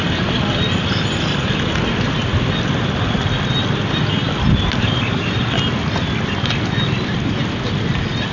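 Outdoor wind buffeting the microphone: an uneven low rumble over a steady hiss, with a soft thump about five seconds in and a few faint clicks after it.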